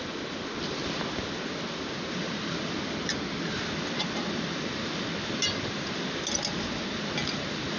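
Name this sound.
hand saw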